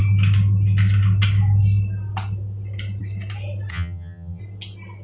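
Whole spices heating in oil in an aluminium kadai, the first few faint, sparse pops and crackles as the tempering (vaghar) starts to come up. A low steady hum underneath fades out about two seconds in.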